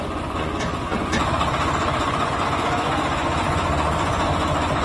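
Swaraj 855 tractor's diesel engine idling steadily with an even low throb. Its note shifts slightly about a second in.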